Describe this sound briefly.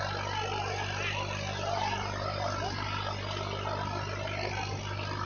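Swaraj 855 FE tractor's three-cylinder diesel engine running steadily under load as it hauls a train of loaded trolleys.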